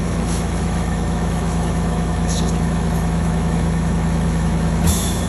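Steady hum of room equipment with a constant low tone, and a few brief rustles of cloth surgical drapes being handled, the clearest about four and a half seconds in.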